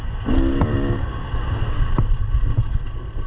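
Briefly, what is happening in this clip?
Beta 300 RR two-stroke enduro motorcycle engine running on the throttle over heavy low rumble.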